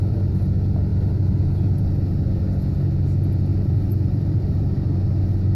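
Steady low rumble of a moving bus's engine and road noise, heard from inside the passenger cabin.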